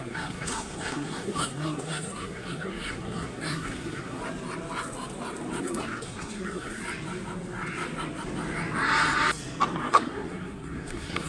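Poultry-show hall din: penned ducks and other fowl calling over and over in short, repeated calls. About eight and a half seconds in, one louder harsh rasp lasts about half a second.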